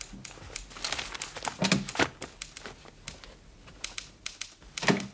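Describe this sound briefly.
Light, irregular clicking and rustling in a small room.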